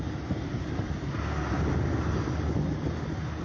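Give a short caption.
Farm tractor's diesel engine running steadily as it drives along the road, a loud low rumble heard from on board, with wind noise on the microphone.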